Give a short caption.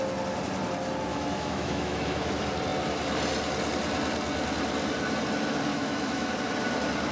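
EMD GP9 diesel road-switcher (SRY 106) with its 567 engine passing at close range, heavy mechanical running with wheels on rail and several high steady tones that slowly fall in pitch.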